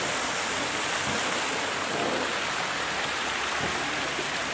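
Steady, even rushing noise, evenly spread from the middle pitches up into a high hiss, with no clear single source.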